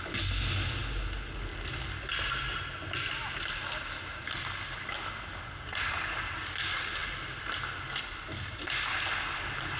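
Ice hockey practice: sharp cracks of sticks hitting pucks and pucks hitting boards and glass, echoing in the rink, with a heavy thud about half a second in and a short scraping hiss after several of the hits.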